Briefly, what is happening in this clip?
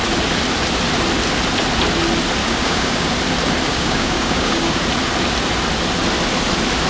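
Steady rush of slurry water running over shaking tables and sluices in tin ore gravity separation, with a faint machine hum underneath.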